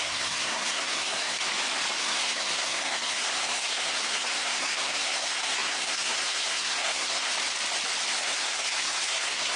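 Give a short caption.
Steady rushing and splashing of water from a small waterfall spilling down a rock face.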